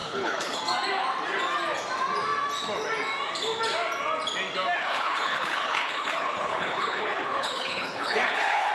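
Basketball dribbled on a hardwood gym floor, its bounces knocking amid the chatter of a crowd in a large, echoing gym. Near the end the crowd noise swells.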